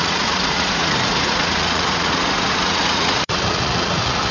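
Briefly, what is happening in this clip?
Steady roadside traffic noise.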